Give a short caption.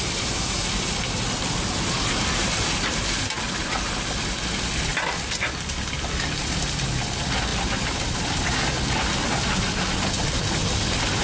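A meat patty, a hot dog and a fried egg sizzling in oil on a flat-top griddle, a steady frying hiss.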